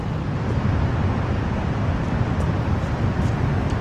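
Steady outdoor city background noise: a low rumble with a hiss over it, and a few faint high ticks.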